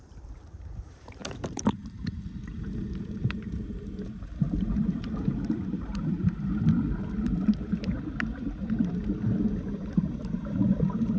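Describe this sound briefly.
Underwater sound through a snorkeling camera: a muffled, churning low rush of water with a scatter of faint clicks.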